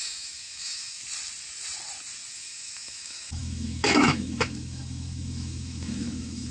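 Marinated steaks sizzling steadily on a hot marble slab over a wood fire. About halfway through, a low hum comes in under the sizzle, and two sharp clacks follow about half a second apart; the first clack is the loudest sound.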